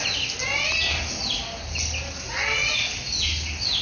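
Baby macaque giving high-pitched squeaky calls: short sharp chirps a couple of times a second, and two longer rising squeals. A steady low hum runs underneath.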